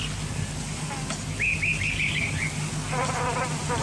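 Bush ambience: a steady low buzz under birds chirping, with a quick run of about six descending chirps about halfway through and another short call near the end.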